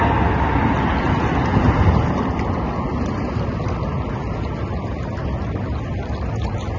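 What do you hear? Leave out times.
Steady rush of road traffic on a nearby bridge.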